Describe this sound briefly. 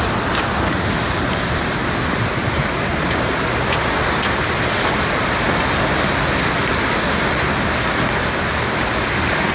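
Steady wash of sea surf breaking on shore rocks, mixed with wind buffeting the microphone.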